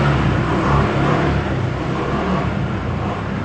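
Low rumble of a road vehicle's engine, gradually fading.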